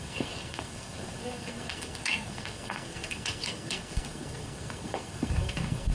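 Knife cutting the rind off a pumpkin half: a series of small, crisp, irregular clicks and snaps, the sharpest about two seconds in.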